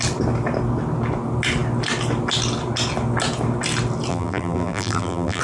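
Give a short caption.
Close-miked chewing of pizza.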